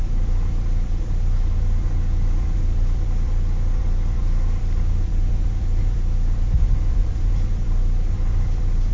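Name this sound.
hum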